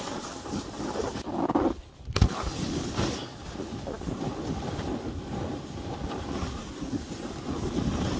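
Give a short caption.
Snowboard sliding and scraping over snow, with wind rushing over the microphone.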